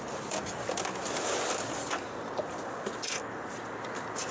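Several sharp knocks and clatters on a fishing boat as the angler handles the rod and grabs the landing net, over a steady running background noise.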